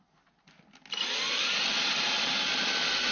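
Cordless drill driving a screw into a car's side skirt: the motor starts suddenly about half a second in and runs at a steady speed.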